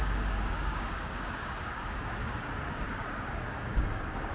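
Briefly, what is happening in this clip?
Steady road traffic noise, a continuous hiss and rumble of passing cars.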